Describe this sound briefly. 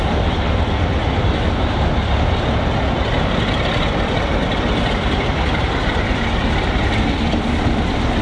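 Sulzer-engined Class 47 diesel locomotive running as it moves slowly past, a steady loud engine rumble.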